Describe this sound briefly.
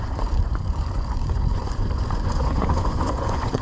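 Mountain bike descending a dry, rocky dirt trail: tyre noise on loose dirt and the bike rattling over the bumps, under a low rumble of wind on the camera microphone that swells and dips.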